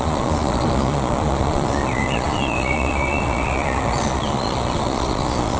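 Wind rumbling on the microphone, with a few short bird chirps in the middle.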